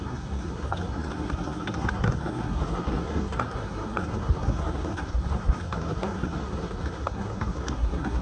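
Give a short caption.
Heavy rain falling steadily, heard from inside a car, with many small raindrop ticks.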